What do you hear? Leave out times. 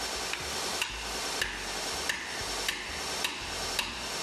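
Hammer blows on the wooden spokes of a wagon wheel set in a metal Sarven hub.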